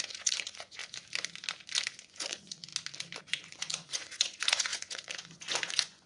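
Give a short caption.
Candy wrappers crinkling and tearing as sweets are unwrapped by hand.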